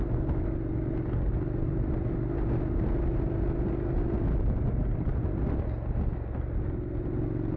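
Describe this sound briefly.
Honda NC700's parallel-twin engine running while the motorcycle rides a dirt track.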